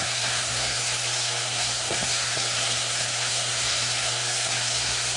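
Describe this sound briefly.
Food sizzling in a frying pan, with scattered clicks and scrapes of a utensil stirring it, over a steady low hum.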